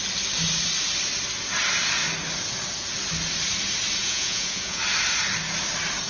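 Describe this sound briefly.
Fiber laser tube cutting machine cutting square steel tube.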